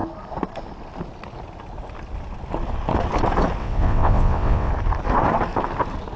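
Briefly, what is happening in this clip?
Mountain bike rattling and knocking as it rides down a rough, rocky trail, tyres crunching over loose stones.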